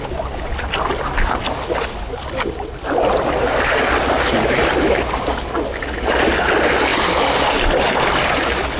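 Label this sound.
waves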